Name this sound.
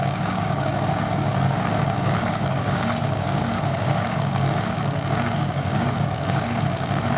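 dragster engine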